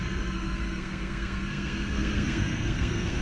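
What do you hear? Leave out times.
Sport motorcycle engine running at road speed through curves, its note stepping up and down with throttle and gear changes, under heavy wind noise rushing over the bike-mounted microphone.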